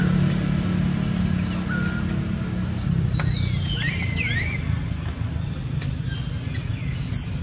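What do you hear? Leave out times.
Short, high-pitched chirping calls and falling squeals among the trees, over a low steady hum.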